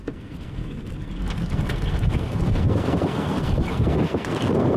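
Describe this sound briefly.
Loud wind buffeting the microphone, a steady rushing noise.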